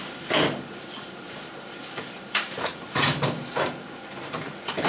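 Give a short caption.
Plastic top cover of a top-loading washing machine being handled and fitted: an irregular series of sharp knocks, clicks and clatters as the panel is shifted and pressed into place.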